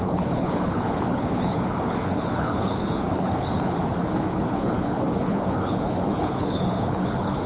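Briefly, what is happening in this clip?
Small birds chirping over a steady chorus of calling insects, with a low steady hum beneath.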